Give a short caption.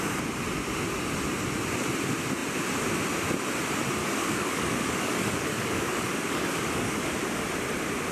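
Ocean surf breaking and washing up the beach in a steady rush, with wind on the microphone.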